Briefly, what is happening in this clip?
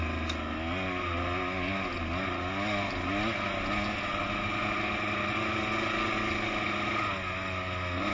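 Dirt bike engine running under way, its pitch rising and falling constantly as the throttle is worked over rough trail.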